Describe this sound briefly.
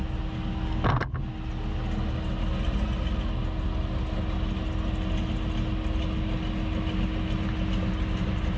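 Car engines as cars drive out of a car show lot.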